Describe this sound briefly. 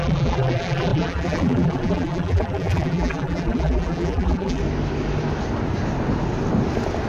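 Road traffic close by: motor vehicle engines running with a steady low hum over continuous road noise.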